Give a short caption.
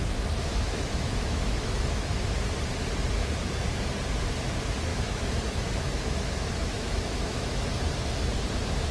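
Water pouring over a dam spillway and crashing onto rocks into the river below: a steady, loud rush with a heavy low rumble, unchanging throughout.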